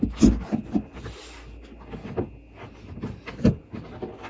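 Handling noise: a series of short knocks and rustles as the camera is set up by hand and the laptop screen is pushed into place, the loudest knock about half a second in.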